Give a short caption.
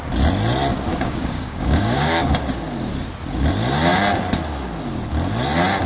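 BMW M4's twin-turbo 3.0-litre straight-six, tuned to stage 3 with a JB4, revved from idle: four short rev blips with the exhaust valves closed.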